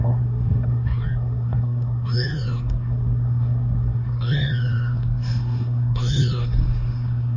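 Day-old British Longhair kittens mewing: four thin, high-pitched cries, each rising then falling in pitch. The first is faint and the last, about six seconds in, is the loudest.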